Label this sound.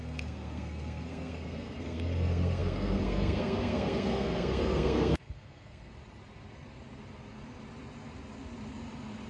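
vehicle engine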